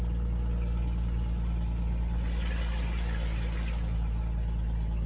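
Scania truck's diesel engine running steadily under way, a deep even hum heard inside the cab. A brief rushing hiss rises and fades about halfway through.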